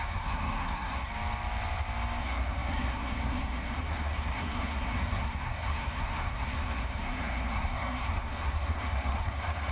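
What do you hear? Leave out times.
Yamaha YZF-R6 sport bike's inline-four engine running at cruising revs, its pitch rising and falling slowly with the throttle through the curves, with no sharp gear changes. Under it is a constant heavy rumble of wind on the microphone.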